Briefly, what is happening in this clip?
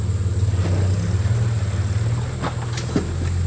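Toyota 80 series Landcruiser engine running at low revs as the truck crawls over creek rocks.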